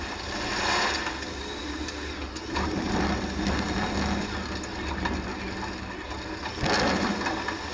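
Offroad race car's engine running hard, heard from inside the cabin, with surges of noise and sharp knocks as the car is driven over rough ground; the loudest surge comes about six and a half seconds in.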